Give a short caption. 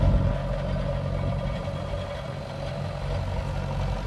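Heavy diesel engine of earth-moving or farm machinery running steadily, its low rumble swelling a few times as if working under load.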